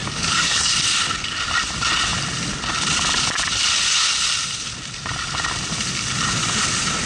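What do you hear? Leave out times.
Wind rushing over an action camera's microphone and skis scraping across packed snow during a fast descent.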